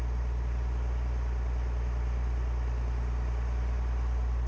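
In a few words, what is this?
car engine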